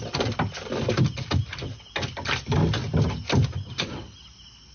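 A fish flapping and slapping in the shallow water on a boat's floor while a blade is struck at it: a fast, irregular run of knocks and splashes. It stops about three and a half seconds in, and one more knock comes near the end.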